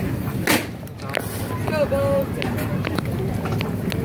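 A single sharp smack about a second in, followed by a few fainter clicks, over faint background chatter at a ballfield.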